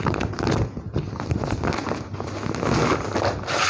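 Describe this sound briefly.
Clear plastic packaging crinkling and crackling as it is handled and opened.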